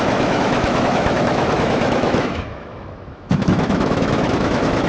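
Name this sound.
machine gun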